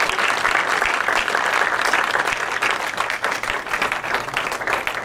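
Lecture-room audience applauding, many people clapping at once, thinning out near the end.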